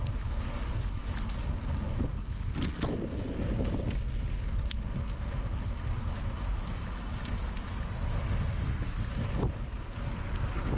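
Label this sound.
wind noise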